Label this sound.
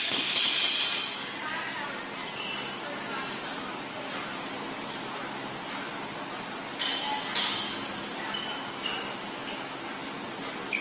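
barbell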